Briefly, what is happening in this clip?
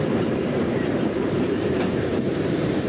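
Diesel switching locomotive rolling slowly past with a cut of covered hopper cars, its engine running under a dense rumble of wheels.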